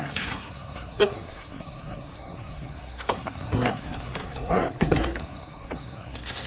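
Crickets chirping steadily in a fast, even pulse, the usual night-time ambience, with a few soft knocks scattered through.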